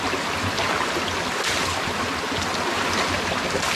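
Shallow creek running steadily over stones, with two sharp clicks, one about one and a half seconds in and one near the end, as a tin can is scrubbed clean with gravel in the water.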